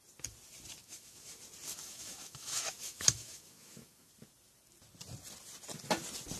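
Hands leafing through a stack of cardboard trading cards: light scattered flicks and slides of card against card, with one sharper click about three seconds in.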